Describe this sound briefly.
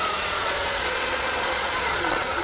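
Husqvarna Power Axe 350i battery chainsaw cutting through a log.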